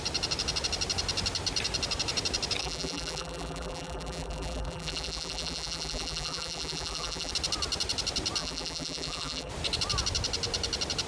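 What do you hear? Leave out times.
Bull-headed shrike calling.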